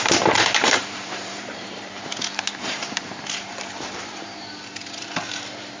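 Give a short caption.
A kitchen knife paring a small potato over a stainless steel tray.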